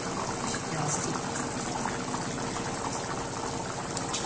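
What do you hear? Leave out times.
Thick fish curry simmering in an aluminium pan on a gas stove: a steady bubbling hiss with scattered faint pops.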